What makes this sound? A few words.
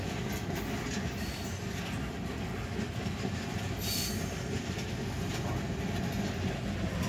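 freight train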